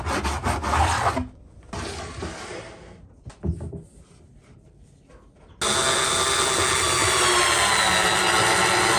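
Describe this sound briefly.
Angle grinder cutting through a PVC pipe.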